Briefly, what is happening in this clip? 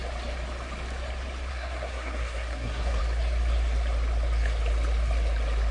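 Water of a small creek flowing and trickling.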